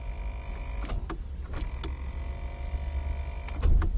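Land Rover TD5 Discovery's starter solenoid clicking as the ignition key is turned, with no cranking of the starter motor: a few faint clicks, then a louder dull click near the end. A click with no crank is typical of worn solenoid contacts on these starter motors.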